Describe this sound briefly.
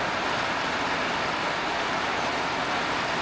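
Fire engines running at a fire scene.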